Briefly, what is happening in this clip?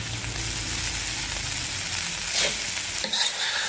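Fried rice sizzling in a wok as a metal spatula stirs and turns it.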